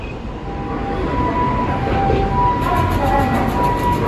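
Split-flap (Solari-type) departure indicator flipping its flaps, a rapid run of clicks starting about three seconds in as the board changes its display. Train sounds and steady high tones carry on underneath.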